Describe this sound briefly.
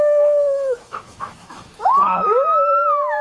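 Dog howling in two long, steady howls.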